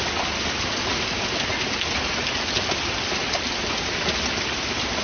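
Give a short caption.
Heavy rain falling steadily: an even hiss with scattered sharper drop ticks.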